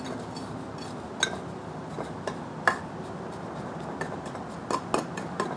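Metal spoon clinking and scraping inside a crucible while stirring molten aluminum to break its partly frozen surface crust. There are several sharp clinks at irregular intervals over a steady low hiss.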